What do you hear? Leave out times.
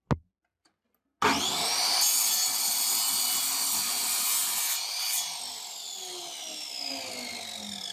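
Power tools in a workshop, in short edited takes.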